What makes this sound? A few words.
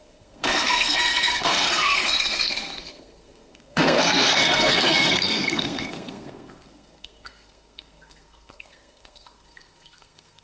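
glass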